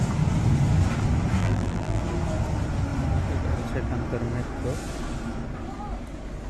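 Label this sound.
train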